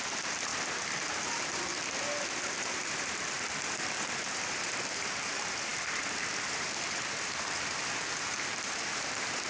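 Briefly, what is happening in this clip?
Steady splashing of a stream of water pouring from a pipe into a pool, an even, unbroken rush.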